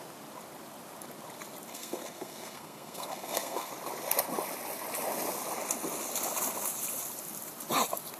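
A dog swimming and wading through shallow river water, splashing. Two short, sharp sounds come near the end, about a second and a half apart.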